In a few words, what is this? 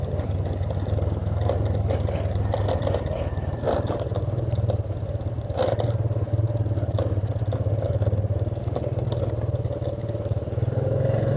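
motorcycle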